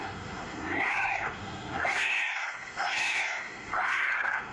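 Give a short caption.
A cat meowing repeatedly.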